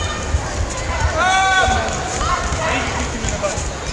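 Karate sparring: scuffling feet and dull thuds on the gym floor, with one loud, high-pitched shout about one and a half seconds in and a weaker call a second later.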